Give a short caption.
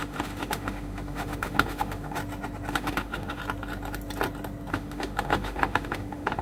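Small hand tools clicking and scratching on a circuit board as tiny components are worked on, in quick irregular ticks over a steady low hum.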